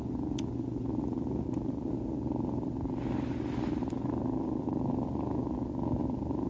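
Young tabby kitten purring steadily and without a break.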